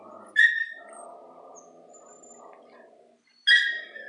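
A dog giving two short, high-pitched yelps about three seconds apart, over a faint steady background din.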